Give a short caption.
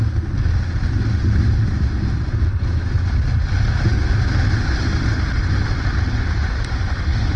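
Yamaha Ténéré adventure motorcycle engine running steadily at cruising speed, heard from the rider's position with wind rushing over the microphone.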